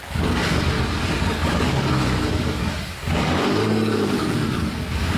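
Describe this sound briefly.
BMW M52B28 2.8-litre straight-six running on its first start after being swapped in, still on the 2.5-litre engine's DME. It idles between repeated throttle blips.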